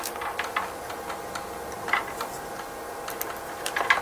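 Scattered light clicks of bench test-equipment front-panel buttons and knobs being worked, a few near the start, two about two seconds in and a cluster near the end, over a faint steady electrical hum.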